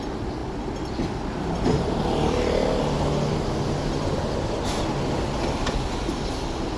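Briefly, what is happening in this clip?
Hong Kong double-decker electric tram running on street track, heard from on board: a steady low rumble and motor hum.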